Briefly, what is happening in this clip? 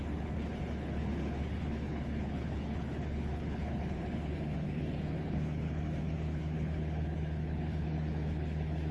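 Cessna 152's four-cylinder Lycoming engine and propeller droning steadily in flight, heard inside the cabin.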